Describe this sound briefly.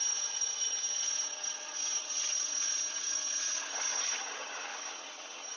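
Radio-controlled model helicopter flying, its rotor blades chopping over a steady high-pitched motor whine and swelling louder and softer as it moves about.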